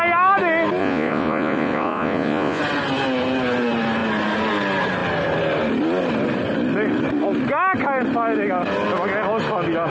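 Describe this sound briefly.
KTM 250 SX two-stroke motocross bike being ridden hard.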